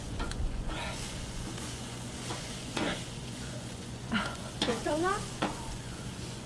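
Pork sizzling on a round grill plate while metal tongs turn the pieces, with clicks and scrapes of the tongs on the grill. A short run of high chirps about four and a half seconds in.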